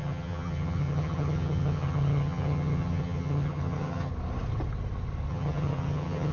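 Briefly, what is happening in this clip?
Duck boat's motor running steadily at an even pace as the boat travels, a constant engine drone heavy in the low end.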